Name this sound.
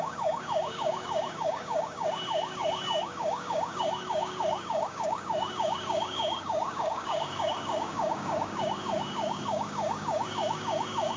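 siren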